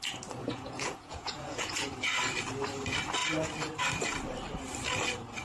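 Close-miked mouth sounds of eating rice and curry by hand: wet chewing and lip-smacking with irregular short smacks and sucks as fingers are licked.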